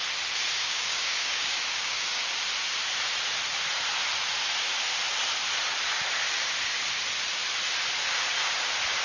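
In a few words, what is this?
water and ice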